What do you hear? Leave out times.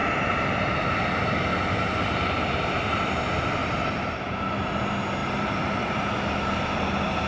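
Sikorsky S-92A helicopter's turbines running on the ground during startup: a steady high whine over a rushing hiss.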